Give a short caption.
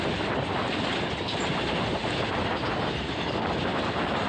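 Freight train of BCNA covered wagons behind a WAG9 electric locomotive passing close by: a steady, loud rumble of steel wheels on rail, with a continual clickety-clack of wheels over the rail joints.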